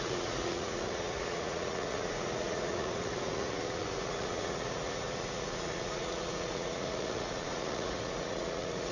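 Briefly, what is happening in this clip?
Loud, steady machinery noise.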